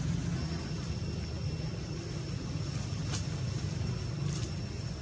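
Steady low rumble, with a thin high steady whine coming in about half a second in and two short clicks near the middle.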